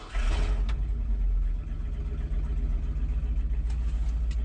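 A 1989 Ford F250's 5.8-litre V8 starting: it catches within a brief crank, runs high for about a second and a half, then settles to a steady idle. It is loud because no exhaust system is fitted.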